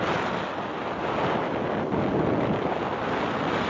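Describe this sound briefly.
Wind buffeting a phone microphone while moving along at speed, a steady loud rush of noise.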